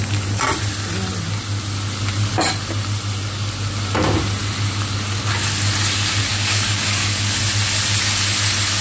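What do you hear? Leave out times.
Onion, garlic and diced raw chicken breast sizzling in bacon fat in a frying pan, with a plastic spatula stirring, scraping and knocking against the pan.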